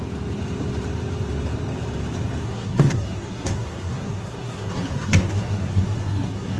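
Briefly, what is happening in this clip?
Inside a ZiU-682G trolleybus.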